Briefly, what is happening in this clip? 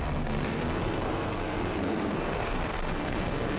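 FPV quadcopter's brushless motors whining in flight over heavy wind rush, the pitch rising and falling with the throttle.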